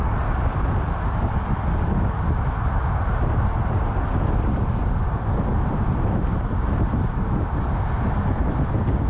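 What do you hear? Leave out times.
Steady wind and road rush on the microphone of a camera mounted on a road bike at speed, with cars passing in the next lane.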